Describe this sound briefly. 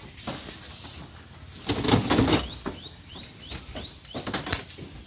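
Knocks and thuds of speaker flight cases being handled and set down on a stage deck.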